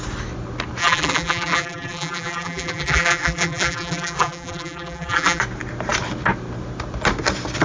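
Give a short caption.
Sheets of Prima Marketing patterned scrapbook paper being leafed through and handled.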